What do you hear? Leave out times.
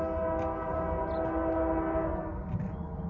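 Train horn sounding a chord of several notes in a series of blasts.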